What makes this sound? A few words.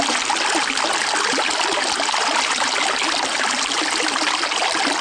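stream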